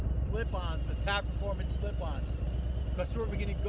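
2022 Harley-Davidson Low Rider ST's Milwaukee-Eight 117 V-twin running steadily while riding, with a steady low drone and wind noise.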